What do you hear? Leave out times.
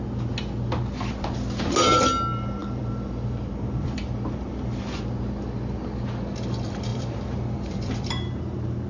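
Stainless steel pots, a lid and a ladle clanking and clinking on an electric stovetop.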